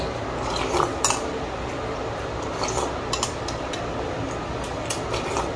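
Metal spoon clinking and scraping against a ceramic bowl, a few short, scattered clicks over steady low room noise.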